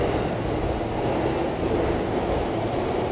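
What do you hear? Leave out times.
JR East E233-7000 series electric commuter train pulling away from the platform and accelerating past. The traction motors whine, rising in pitch, over a steady running rumble that keeps getting louder as the cars pick up speed.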